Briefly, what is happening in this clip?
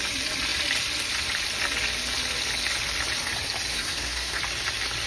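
Battered tilapia pieces deep-frying in vegetable oil in a steel pot: a steady sizzle of bubbling oil.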